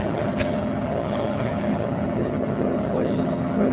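Chrysler Grand Voyager minivan's engine idling, a steady hum with an unchanging whine above it.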